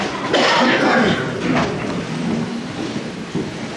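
Audience applause fading away, followed by coughs and low murmuring.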